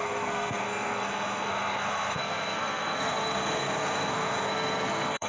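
Bosch BGS21X320 bagless canister vacuum cleaner running steadily with a high whine as its floor nozzle is worked over a laminate floor. Its tone steps up slightly about halfway through, and there are a couple of light knocks in the first half.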